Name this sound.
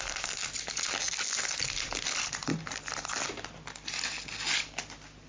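booster pack wrapper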